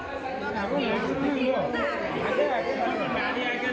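Chatter: several girls' and women's voices talking over one another, with no single clear speaker.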